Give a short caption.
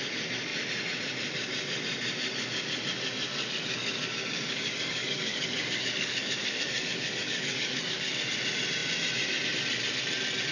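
N-scale model train locomotives running on the layout track: a steady mechanical whir of motors, gears and wheels with a fast fine clicking and a slowly gliding high whine. It grows louder as the train comes closer.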